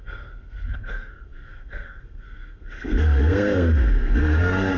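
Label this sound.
dirt bike engine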